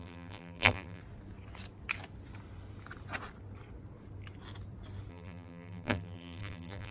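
A few sharp cracks and clicks as crab legs are broken and picked apart by hand, the loudest about a second in and again about six seconds in, over a steady low hum.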